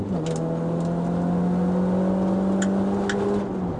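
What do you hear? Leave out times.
Renault Clio RS four-cylinder engine heard from inside the cabin, driven hard on track: the pitch climbs through each gear and drops suddenly at each upshift.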